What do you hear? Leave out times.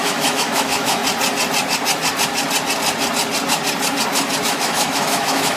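Helical tomotherapy treatment machine running during irradiation: a steady mechanical hum.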